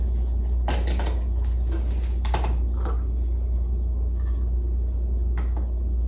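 Scattered light clicks and taps, about six in all, as the metal beaters are released from a hand mixer and handled, over a steady low hum.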